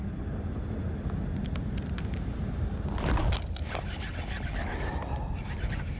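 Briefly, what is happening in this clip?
Steady low rumble of wind on the microphone.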